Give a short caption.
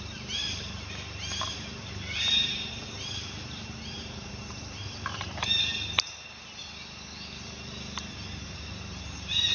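Long-tailed macaque calling: short high squeals repeated in runs of two to four, over a steady low rumble.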